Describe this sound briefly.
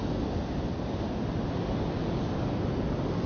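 Surf breaking and washing over a rocky shore in a steady, loud rush, with wind noise on the microphone.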